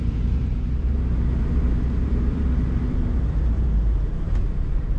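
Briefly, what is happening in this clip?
Mercedes-Benz Atego expedition truck's diesel engine running steadily while driving, a loud low rumble with a steady engine drone.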